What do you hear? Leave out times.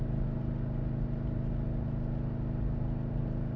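Stock exhaust of a 2020 Harley-Davidson Low Rider S, its Milwaukee-Eight 114 V-twin running at a steady engine speed while ridden.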